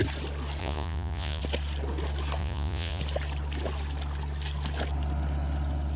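Small electric trolling motor's propeller churning and splashing through very shallow water, stopping about four and a half seconds in, over a steady low hum.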